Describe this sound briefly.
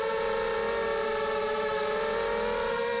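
250-size FPV quadcopter's brushless motors and propellers whining steadily in flight, the pitch wavering slightly up and down with throttle.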